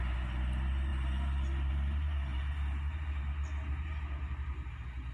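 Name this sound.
dump truck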